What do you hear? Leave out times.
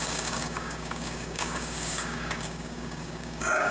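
A few short sharp plastic clicks as the laptop's stuck bottom cover is pried and pressed at its edges.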